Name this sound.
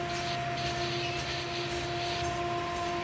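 diesel locomotive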